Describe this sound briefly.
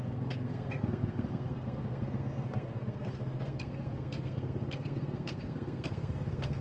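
Heavy trucks and other vehicle engines running steadily.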